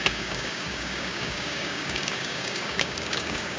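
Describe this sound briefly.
Outdoor street ambience: a steady rumble of traffic.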